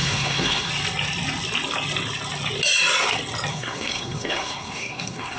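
A steel ladle stirring cut okra through a thin tamarind gravy in a non-stick kadai: soft sloshing and scraping, with one louder stroke about three seconds in.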